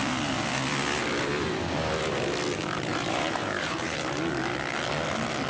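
A pack of motocross dirt bikes racing, several engines revving at once with overlapping pitches rising and falling as the riders accelerate through a corner and over jumps.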